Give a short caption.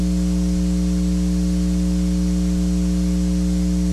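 Steady electrical mains hum with a faint hiss, unchanging throughout: the tape or transfer noise of a silent film with no sound of its own.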